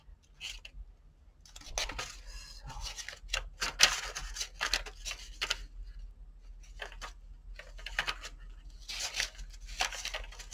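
Paper pages of an old poetry album from around 1940 being turned by hand: a series of rustling page flips that starts about one and a half seconds in.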